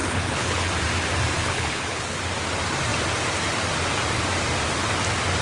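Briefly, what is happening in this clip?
Steady rain falling on a garden hedge and a paved path: an even hiss with a low steady rumble underneath.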